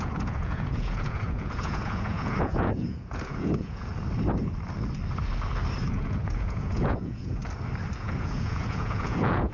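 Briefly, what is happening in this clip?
Specialized Demo downhill mountain bike rolling fast down a rough trail, with wind rushing over the microphone and a heavy rumble from the tyres. Frequent short knocks and rattles come from the bike over roots and bumps.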